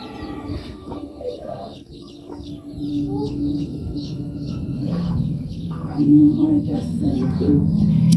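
Chickens clucking with small birds chirping quickly throughout, the clucking growing louder in the second half.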